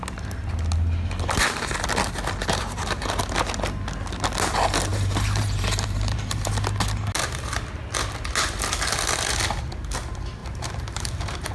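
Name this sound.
packaging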